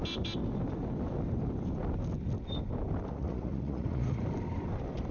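Wind buffeting the microphone on a moving motorcycle: a loud, steady low rumble of wind and road noise. Two short high-pitched chirps sound just after the start.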